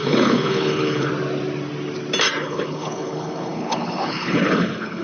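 Two sharp metallic knocks from steel truck leaf spring leaves being handled and set down, with some scraping. A steady mechanical hum runs underneath.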